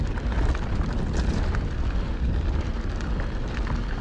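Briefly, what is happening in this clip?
Riding noise of a Santa Cruz Bronson mountain bike on a dirt trail: wind rushing over the microphone and tyres rolling over dirt make a steady low rumble, with small clicks and rattles.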